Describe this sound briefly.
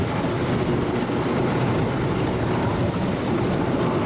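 Joris en de Draak wooden racing roller coaster train running along its track: a loud, steady rattle and rumble of the wheels and cars heard from on board.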